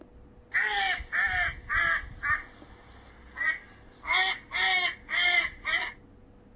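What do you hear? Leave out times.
Mallard duck quacking in four runs of several short, harsh quacks each, with short pauses between the runs.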